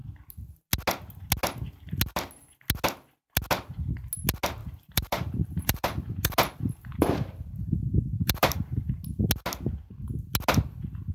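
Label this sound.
pistol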